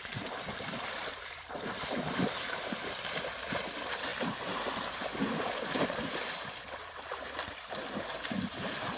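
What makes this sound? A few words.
splashing water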